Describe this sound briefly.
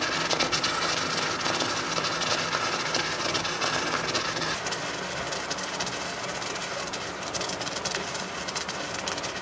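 Red-hot metal ball sizzling and crackling against the material beneath it.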